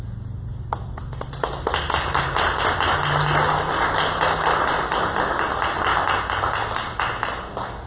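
Small audience clapping: a few separate claps about half a second in, quickly filling into steady applause that dies away near the end.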